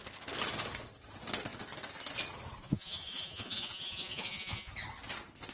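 A flock of lovebirds fluttering and flapping their wings, with a dense spell of high-pitched chattering from about two and a half to five seconds in.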